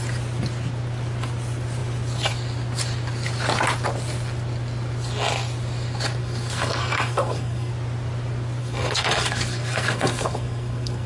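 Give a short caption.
Short, scattered rustles and crinkles of paper and packaging being handled, as pages of the DVD set's photo book are turned, over a steady low hum.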